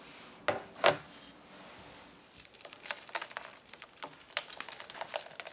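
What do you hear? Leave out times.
Flakes of kosher salt crunched between fingers and sprinkled onto freshly baked chocolate chip cookies: a run of fine crackles and small ticks.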